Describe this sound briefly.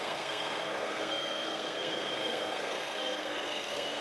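Handheld electric sander with a round pad and dust-extraction hose, fitted with fine 240-grit paper, sanding a hardened siloxane coating to polish it smooth.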